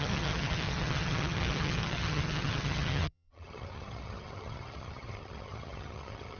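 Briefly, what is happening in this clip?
Steady rush of heavy rain, loud and with a deep rumble underneath.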